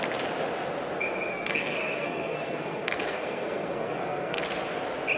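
Sharp single knocks of a hard pelota ball on a frontón court, spaced a second or more apart. Two drawn-out high squeaks of shoes on the court floor are heard over a steady background hiss.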